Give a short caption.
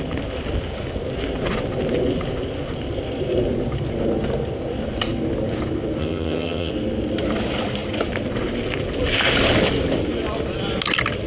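Wind on the microphone and the rattle and rumble of a mountain bike ridden fast over a rough, stony forest trail, with scattered sharp knocks from bumps.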